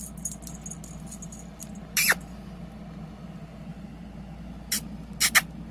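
A kitten playing with a string toy on a fleece blanket: faint scratchy ticks, then a few short, sharp rustling or rattling noises, one about one and a half seconds in and a quick cluster near the end, over a steady low hum.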